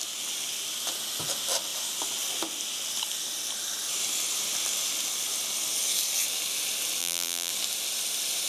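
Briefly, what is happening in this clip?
Thin slices of beef brisket sizzling steadily on a hot stone-coated grill pan.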